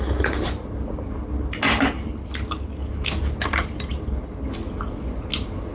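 Eating sounds: a sip from a mug, then a sharp knock about one and a half seconds in. Light clicks of chopsticks against dishes and chewing follow.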